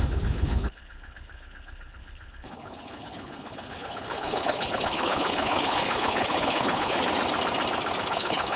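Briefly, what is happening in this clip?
Air-cooled 2.0-litre Type 4 flat-four of a 1979 VW bus idling with an even low beat at its first start after a rebuild.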